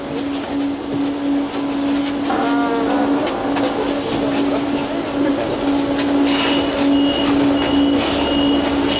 Soundscapes > Urban
Old recording, made probably with phone, during my 2015 January work commute. Part 7: Tricity Train Ride This is the whole ride recording. You can hear the train, commuters chatter and other noises.